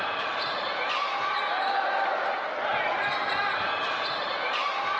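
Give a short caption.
Game sound from an indoor basketball court: a ball bouncing on the hardwood and short high sneaker squeaks, under a steady wash of players' and spectators' voices.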